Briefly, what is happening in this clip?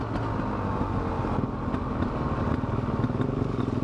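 KTM Freeride dirt bike's engine running under the rider, revs rising and falling again and again with the throttle, with dips as she rolls off a few times. The bike rattles and clatters over the rough trail.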